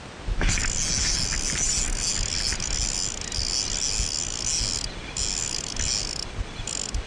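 Spinning reel cranked steadily to retrieve a lure, a continuous mechanical whir of the reel's gears and rotor. It starts suddenly under half a second in and stops briefly twice near the end before resuming.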